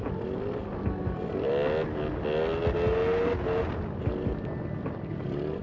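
Riding on a small motorcycle: heavy wind rumble on the microphone, with a motorbike engine rising in pitch in steps as it accelerates, from about one and a half seconds in to about four seconds.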